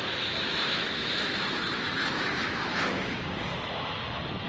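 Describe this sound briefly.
Military fighter jets' engines running, a loud steady jet noise with no break.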